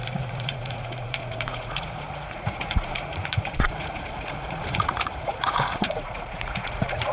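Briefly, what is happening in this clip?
Underwater sound picked up by a camera sitting on a rocky reef: a constant crackle of sharp clicks over a low hum that shifts in pitch in steps.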